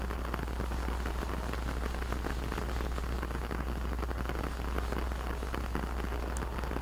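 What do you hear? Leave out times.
A steady hiss like rain falling on a surface, running evenly over a low hum.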